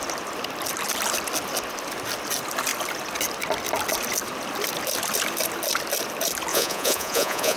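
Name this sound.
water splashing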